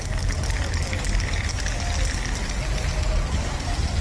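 Aerosol spray-paint can hissing as paint is sprayed onto a wall, over a steady low rumble.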